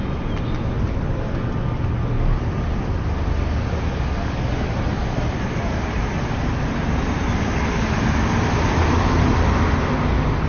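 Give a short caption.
City street ambience: road traffic running by with a steady low rumble.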